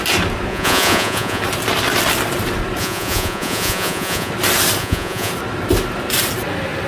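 Plastic mailer bag being slit open and its plastic wrapping crinkling in several irregular bursts as the contents are pulled out and handled, with one sharp knock about two-thirds through.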